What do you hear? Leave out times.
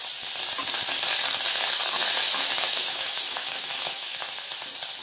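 Curry leaves and a crushed green chilli–garlic paste sizzling in hot oil with mustard seeds, stirred with a wooden spatula across the pan, with small crackles and scrapes.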